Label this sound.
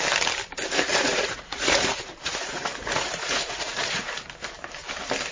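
paper bag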